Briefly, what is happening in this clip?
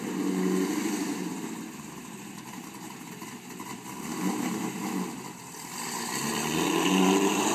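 Chevrolet C5 Corvette's V8 engine revving as the car pulls away, rising in pitch in three pulls.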